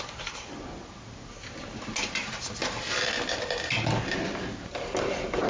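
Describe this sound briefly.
Handling noises of plastic toy train cars being lifted from and set down in their packaging tray.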